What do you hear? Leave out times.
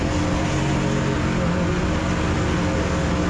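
Supercharged burnout car's engine held at steady high revs through a long burnout, heard from inside the cab.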